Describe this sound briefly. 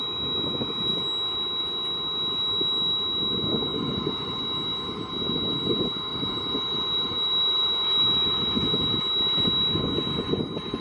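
Tractor engine running while it hydraulically folds the wings of a Kelly diamond harrow upright, with wind gusting on the microphone.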